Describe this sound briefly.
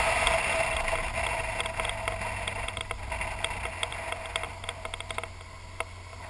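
BMW R1200GS Adventure's boxer-twin engine running while riding a gravel dirt road, mixed with wind rush and tyre noise, and scattered ticks of stones.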